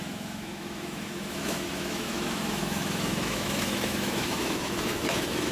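iRobot Roomba E5 robot vacuum running: its vacuum motor and brushes make a steady mechanical hum that grows a little louder, with two brief clicks, one about one and a half seconds in and one near the end.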